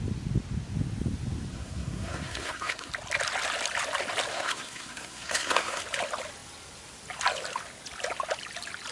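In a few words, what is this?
water splashing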